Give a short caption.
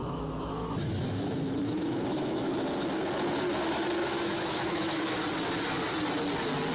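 Dirt late model race cars' V8 engines at racing speed, the pitch rising and falling as they accelerate and lift.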